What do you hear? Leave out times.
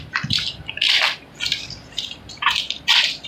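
Light boxing sparring: a string of short, irregular sharp hits and scuffs from gloves and footwork.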